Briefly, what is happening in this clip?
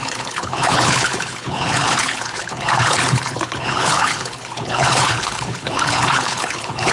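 Electrolux LTM15 top-load washing machine agitating a load in its wash cycle.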